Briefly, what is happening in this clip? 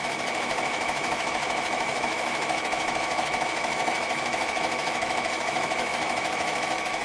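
Frister + Rossmann 1080 sewing machine running steadily, stitching decorative stitches through fabric, with a steady motor whine.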